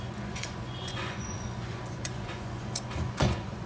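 A few sharp, separate clicks and taps, the loudest about three and a half seconds in, over a steady low hum.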